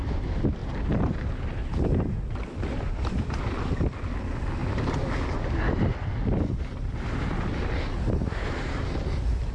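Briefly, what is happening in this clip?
Wind rushing over the camera microphone during a fast mountain-bike descent, with frequent short knocks and clatters as the bike goes over rough ground.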